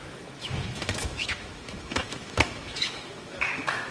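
Boxing ring action during a bout: sharp thuds of punches landing and short squeaks of boots on the canvas over a murmur of arena crowd noise. Near the end there is a brief steady tone that drops to a lower pitch.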